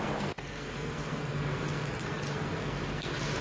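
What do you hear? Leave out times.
Rain on a wet asphalt railway platform: a steady patter scattered with sharp ticks of single drops splashing and dripping, over a low steady hum.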